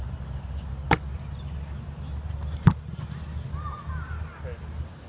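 American football punted: one sharp thud of the foot striking the ball about two and a half seconds in, the loudest sound, with a lighter click about a second earlier.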